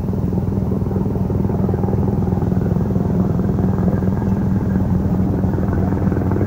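Low, steady engine rumble of a slow-flying aircraft passing overhead, which the listener judges by its rumble to be military.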